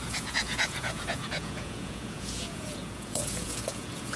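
Small Corgi-Chihuahua mix dog panting in short irregular breaths, with a single sharp click about three seconds in.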